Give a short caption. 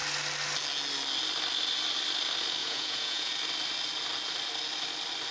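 Angle grinder in a chop-saw stand starting up and cutting metal with a small, worn Falc cut-off disc, its motor tone sagging and shifting under load, with a high grinding hiss.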